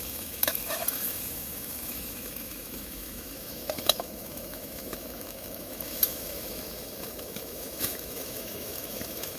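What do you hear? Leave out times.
Steak and chicken breast frying in oil in a pan.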